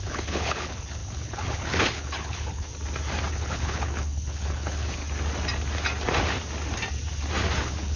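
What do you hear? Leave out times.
Patio chair cover rustling and crackling as it is pulled and fitted over a chair, with irregular scuffs and clicks over a steady low hum.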